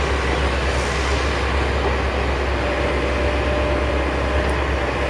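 Volvo articulated dump truck's diesel engine running as it drives on a haul road, with other earthmoving plant working, heard as a steady low rumble. A faint whine joins about two and a half seconds in.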